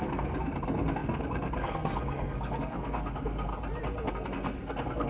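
Steady low mechanical rumble of a water-ride boat travelling along its elevated track, with a fine rattle over it.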